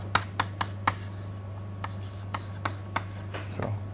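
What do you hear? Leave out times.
Chalk tapping and scratching on a chalkboard as an equation is written, a string of irregular sharp taps.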